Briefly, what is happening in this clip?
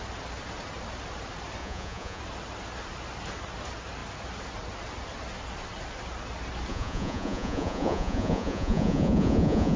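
Steady rain falling, with a low rumble underneath.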